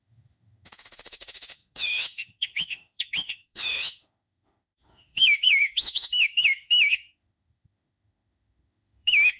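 Orange-headed thrush singing in three loud bursts of rapid, looping whistled notes, with short pauses between them. The first burst opens with a high, buzzy note.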